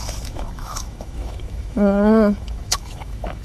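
Crisp wax apple (Vietnamese mận) being bitten and chewed, with soft crunching in the first half. About two seconds in comes a hummed 'mmm' of a voice lasting about half a second, then a sharp click of a bite.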